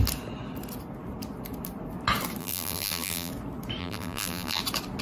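A small cardboard playing-card box being handled: scattered light clicks and rustles of card and paper in the hands, a handful of sharper ticks in the second half.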